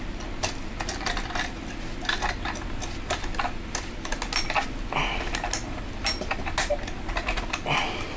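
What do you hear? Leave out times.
Many small irregular metallic clicks and taps as the Remington 742's action spring is pressed and worked onto its rod, steel coils and parts clicking against each other under the fingers.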